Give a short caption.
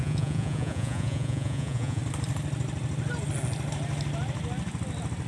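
Small motorcycle engine running steadily close to the microphone.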